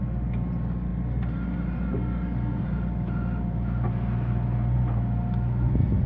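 Yanmar ViO57 mini excavator's four-cylinder diesel running steadily while the boom and bucket are worked, with a thin hydraulic whine coming in about one and a half seconds in and fading out near the end, followed by a few knocks.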